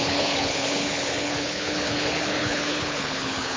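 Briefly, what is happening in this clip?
Pro Stock pulling tractor's turbocharged diesel engine running flat out under full load as it drags the weight sled down the track.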